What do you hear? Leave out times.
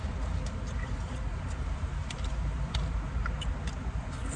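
Steady low rumble inside a car's cabin, with scattered small clicks and scrapes of a plastic spoon in a paper Frosty cup while people eat.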